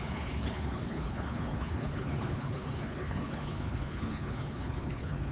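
A vehicle engine idling: a steady low hum.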